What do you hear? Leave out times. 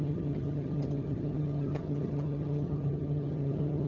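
Steady cabin noise inside an Embraer 190 airliner taxiing on the ground: its twin General Electric CF34 turbofans running at low taxi power, giving an even low hum and rush with no change in pitch.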